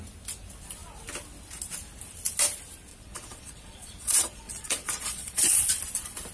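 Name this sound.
bamboo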